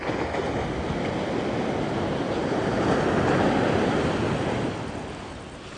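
Surf: a wave breaks and washes up the sand with a rushing noise that starts suddenly, swells for a few seconds, then fades away.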